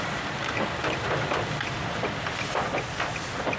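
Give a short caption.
Raindrops tapping irregularly on a car's roof and windshield, heard from inside the moving car over a steady low engine and road hum. Now and then the windshield wipers swish across the glass.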